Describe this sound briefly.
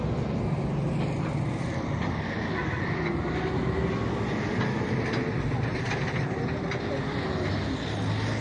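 Road traffic noise from passing cars and minibuses.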